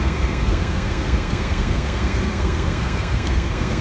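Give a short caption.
Steady low rumble inside an Airbus A321neo cockpit as the airliner taxis, with the engines at taxi power and the aircraft rolling along the taxiway.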